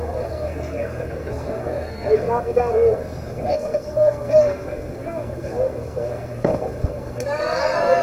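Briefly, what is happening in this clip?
Voices of ballplayers and spectators calling and chattering across a youth baseball field.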